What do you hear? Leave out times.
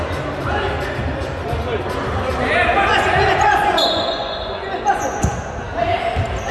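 Voices of players calling out, echoing in a gymnasium, with a few thuds of a futsal ball hitting the hardwood floor.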